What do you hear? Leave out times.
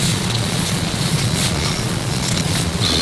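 Scratching and scraping on the scalp, lifting dandruff flakes of seborrheic dermatitis.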